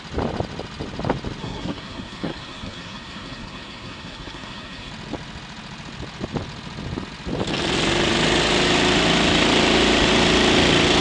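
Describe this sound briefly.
Go-kart engine recorded onboard.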